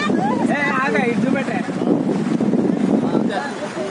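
Men talking outdoors over a rush of noise from flowing floodwater and wind on the microphone. The rush comes through most plainly in the middle, when the talk pauses.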